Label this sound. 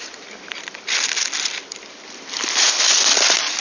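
dry leaves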